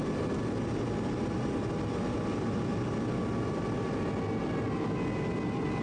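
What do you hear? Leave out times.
Boeing 737-800 cabin noise on approach with flaps out: a steady, loud roar of airflow and CFM56 jet engines heard from a seat by the wing.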